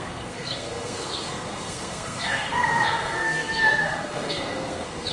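A rooster crowing once, a drawn-out call starting about two and a half seconds in, over a small bird repeating a short, high, falling chirp roughly every second.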